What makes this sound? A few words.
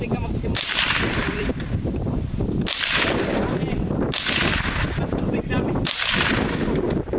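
rifle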